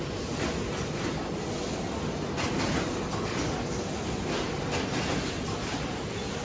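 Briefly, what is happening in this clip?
Cornetto ice cream cone filling machine running.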